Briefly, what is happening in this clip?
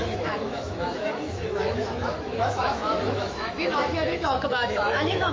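Indistinct chatter of several people talking at once, with no one voice standing out.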